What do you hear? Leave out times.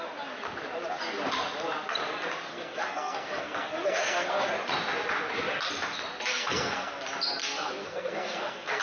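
Table tennis balls clicking off tables and bats, many short sharp hits scattered irregularly from several games at once in a large hall, over a steady background murmur of voices.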